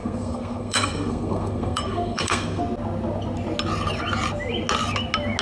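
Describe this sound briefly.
Metal spoon stirring pecel peanut sauce in a ceramic bowl, clinking sharply against the side about a dozen times at irregular intervals, as the sauce paste is mixed with hot water.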